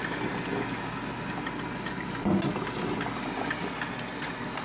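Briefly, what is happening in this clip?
Black & Decker TCM411 thermal-carafe drip coffee maker brewing, with a steady bubbling from the machine. A few sharp knocks break in now and then.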